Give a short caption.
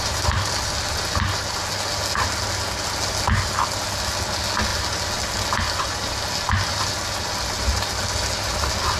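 Kitchen knife slicing and chopping garlic cloves on a bamboo cutting board.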